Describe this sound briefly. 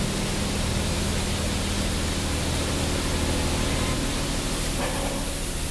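MacNeil car wash equipment running: a steady hiss of spraying water over a low, even hum of machinery.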